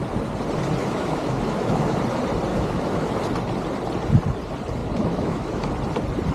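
Water rushing and gurgling along the hull of a sailboat under way under sail, a steady wash, with one brief knock about two-thirds of the way through.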